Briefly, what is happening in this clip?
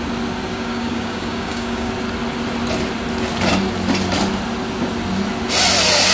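Cat 550 harvester's engine and hydraulics running steadily while its Fabtek harvester head works a large spruce.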